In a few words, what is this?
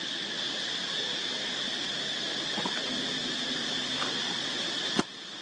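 insects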